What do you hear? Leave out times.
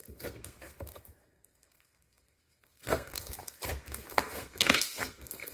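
Hands squeezing, stretching and pulling apart a big lump of thick, glittery orange slime: sticky crackling and popping in irregular clusters as it is pressed and torn.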